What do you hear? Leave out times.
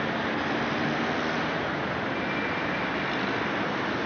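Steady, even rushing noise of city traffic picked up by a home video camera's built-in microphone, with no clear single event standing out.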